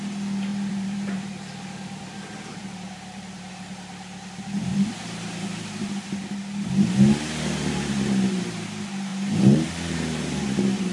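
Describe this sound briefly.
Chevrolet Cobalt's four-cylinder engine through a MagnaFlow exhaust, heard at the tailpipe.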